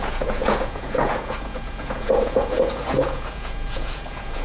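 Rigid cardboard box being handled as its lid is lifted off: a short series of soft knocks and taps, about six in the first three and a half seconds, then quieter.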